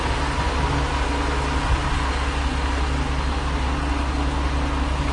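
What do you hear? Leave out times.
1996 Volvo WX64 garbage truck's diesel engine running at a low steady speed.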